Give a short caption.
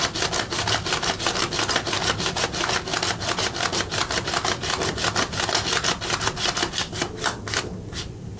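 Plastic film-developing reel being ratcheted, its two halves twisted back and forth to wind 35mm film onto it.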